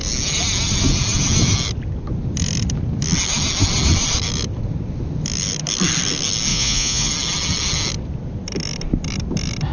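Fishing reel being cranked in spells of one to three seconds with short pauses, its gears whirring as line is wound in on a hooked fish that feels heavier than a dogfish.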